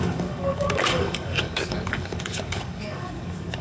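A deck of round oracle cards being shuffled by hand: scattered light clicks and flicks of card on card, with one sharper snap about a second in.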